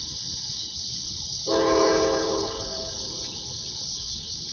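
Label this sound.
train horn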